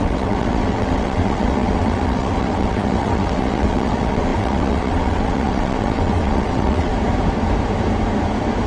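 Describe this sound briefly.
Steady low rumble of a moving vehicle, with a constant hum.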